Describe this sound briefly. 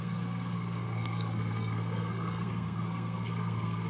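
New Holland 1545 combine harvester running steadily as it harvests rice: a constant, loud, low engine drone with the machine's working hum above it.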